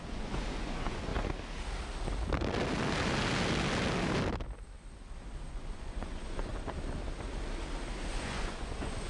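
Loud steady rush of slipstream and engine noise through the open door of a jump aircraft in flight, with wind buffeting the microphone. The rush swells for about two seconds from around two and a half seconds in, then drops suddenly.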